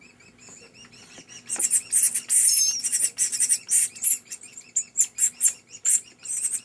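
Nestling bird's begging calls while it is hand-fed with tweezers: rapid, repeated high-pitched chirps, faint at first and much louder from about one and a half seconds in.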